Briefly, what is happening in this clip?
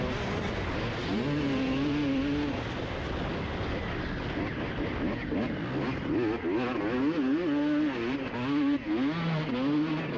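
A 2006 Honda CR250R's two-stroke single-cylinder engine runs hard on the move. The revs rise and fall over and over as the throttle is worked, with a few short stretches held steady.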